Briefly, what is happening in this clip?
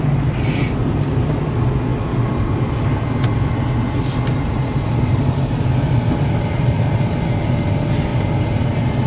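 Pickup truck driving along a snowy two-track, heard from inside the cab: a steady low engine and tyre rumble, with a few short knocks and rattles scattered through it.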